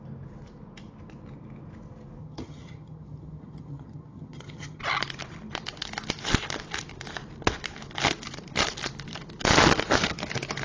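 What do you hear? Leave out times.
Foil trading-card pack from a 2020-21 Panini Prizm basketball mega box being torn open and crinkled by hand. It starts faint.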